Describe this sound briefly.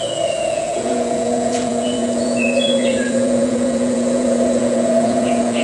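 Recorded nature ambience from a museum diorama's playback: scattered bird chirps over a steady, wavering drone.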